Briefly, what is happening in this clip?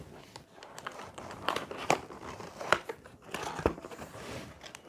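Packaging crinkling and tearing as a parcel is opened by hand.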